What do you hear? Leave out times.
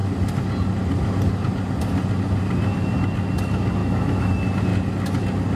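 CC 201 diesel-electric locomotive running as it pulls past, its diesel engine rumbling with a few sharp clicks.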